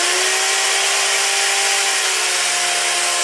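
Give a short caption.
Benchtop thickness planer running.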